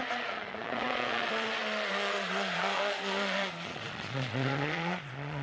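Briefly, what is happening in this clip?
Race-prepared hatchback's engine revving hard through a slalom run. The note climbs under acceleration.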